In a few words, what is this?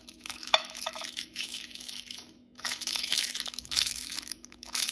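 candy wrapper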